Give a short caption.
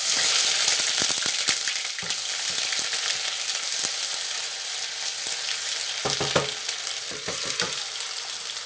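Ground onion paste sizzling in hot oil in a stainless steel pot while being stirred with a wooden spoon.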